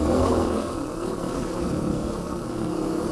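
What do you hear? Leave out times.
Suzuki DR350 single-cylinder four-stroke trail bike engine running under light throttle while riding.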